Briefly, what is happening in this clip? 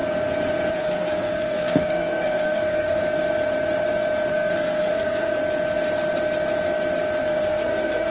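Wood lathe running at low speed, its motor giving a steady whine and hum.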